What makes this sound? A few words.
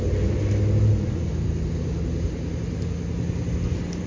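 truck engine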